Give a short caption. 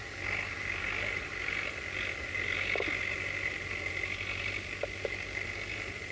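Distant UTB Universal tractor's diesel engine running steadily under load while ploughing, a low hum, with a continuous busy chattering of bird calls above it and a few sharp clicks.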